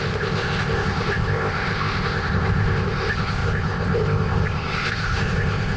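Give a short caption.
Steady drone of wind and road noise on a bicycle-mounted action camera while riding along a highway shoulder.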